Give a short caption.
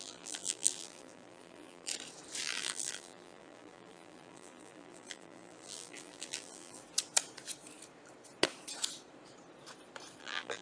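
Trading cards and plastic card holders being handled: scattered light clicks, scrapes and soft plastic rustles.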